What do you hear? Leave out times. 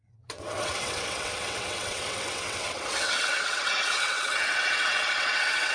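Belt grinder grinding the bevel on a steel blade.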